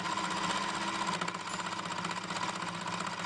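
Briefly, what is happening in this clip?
Small bench metal lathe running steadily with a whine while turning a part bolted to its faceplate.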